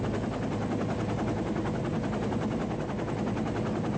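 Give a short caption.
Helicopter running on the ground with its rotor turning: a fast, steady rotor chop over the turbine's noise.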